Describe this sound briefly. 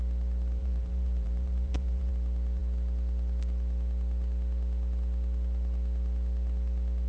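Steady low electrical hum.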